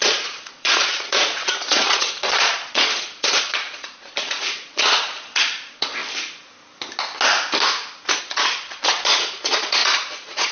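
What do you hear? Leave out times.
Model train houses being crushed under Nike Air Max 90 sneakers.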